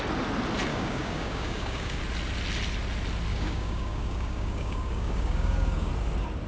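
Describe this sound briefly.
Car engine and street traffic noise.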